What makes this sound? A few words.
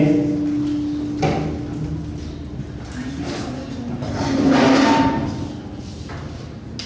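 stand scraping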